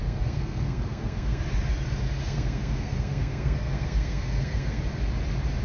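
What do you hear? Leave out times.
Steady low rumble of a car driving on a wet road, heard from inside the cabin: tyre and engine noise.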